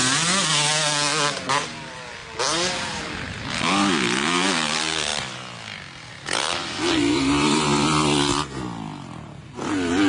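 Two-stroke motocross dirt bikes revving hard: several bursts of full throttle, each with the pitch rising and then falling away as the throttle is shut, with quieter lulls between them.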